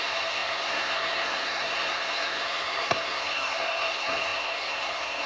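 Steady whirring hiss with a thin, unchanging whine running under it, like a small cooling fan on electrical charging equipment.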